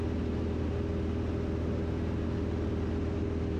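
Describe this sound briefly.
Van's RV-6A light aircraft's piston engine and propeller droning steadily in flight, heard from inside the cockpit.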